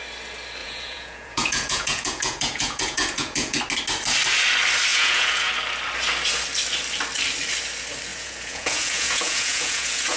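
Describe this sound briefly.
Kitchen cooking sounds: a wooden spatula stirring and tapping in a frying pan of sauce.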